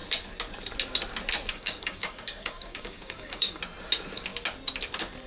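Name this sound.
metal lathe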